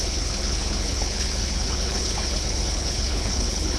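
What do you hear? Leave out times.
Steady background noise at the waterside: a low rumble under a constant high-pitched hiss, with no distinct events.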